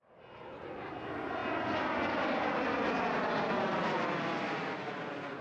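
Airplane passing overhead, its engine noise swelling to loudest about two and a half seconds in, then fading away.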